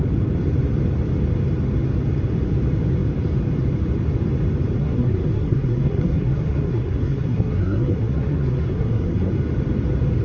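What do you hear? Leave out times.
Cabin noise inside a Boeing 737-800 on approach: its CFM56-7B engines and the airflow past the fuselage make a steady, deep rumble, with a faint constant hum above it.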